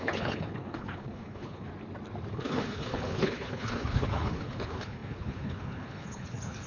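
Outdoor ambience: a low wind rumble with scattered knocks and rustles. Near the end a bird gives a quick run of short, high chirps.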